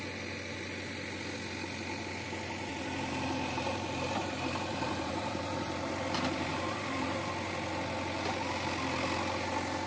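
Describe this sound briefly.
JCB backhoe loader's diesel engine running steadily, its pitch and load rising and easing as it works the rear bucket to dig soil and dump it into a tractor trolley.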